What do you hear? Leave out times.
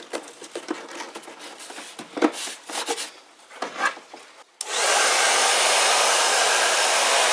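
Leather being pressed, pulled and smoothed by hand over a car door panel, with scattered irregular creaks, taps and rustles.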